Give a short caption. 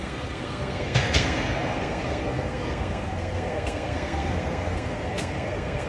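Heavy sanitation trucks with front plows passing on a snowy street: a steady rumble of diesel engines and plow blades over the road.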